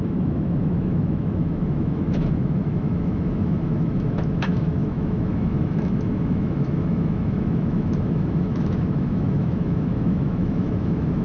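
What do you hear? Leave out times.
Steady cabin noise of a jet airliner in flight: engine and airflow noise heard from a passenger seat, with a low hum.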